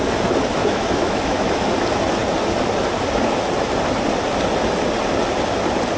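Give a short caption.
Steady, even rushing of a mountain headwater stream, the water running high after heavy rain.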